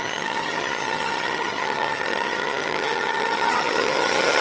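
NSB electric passenger train moving along the platform and picking up speed, its traction motors whining in several tones that rise slowly in pitch over the rumble of the wheels.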